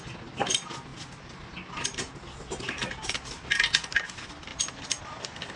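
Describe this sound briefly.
Irregular metallic clicks and clinks of a socket wrench on an extension bar being worked on a motorcycle engine's cylinder bolts, some coming in quick little runs.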